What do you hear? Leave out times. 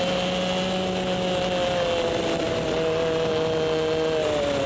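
Two-stroke racing kart engine at full throttle, heard close up from on board.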